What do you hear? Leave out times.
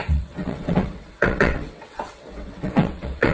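Wooden spoon knocking and scraping against a non-stick frying pan as chicken is spread over rice: about ten irregular sharp knocks.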